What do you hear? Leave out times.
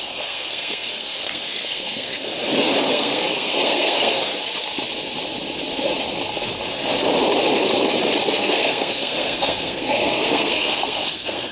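Snowboard edges scraping and sliding over snow on a run, the scrape swelling several times as the board turns, over a steady rush of wind.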